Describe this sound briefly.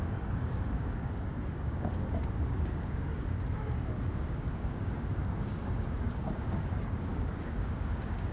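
City street traffic: cars driving past on a busy multi-lane street, a steady wash of engine and tyre noise.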